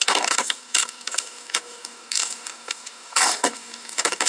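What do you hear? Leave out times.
Scattered clicks, taps and rattles of hand tools on fasteners and hard plastic parts in a car's engine bay, as the air-intake assembly, its tubes and covers are unfastened and lifted out.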